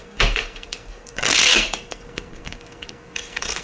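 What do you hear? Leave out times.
A tarot deck being shuffled by hand to draw a clarifier card.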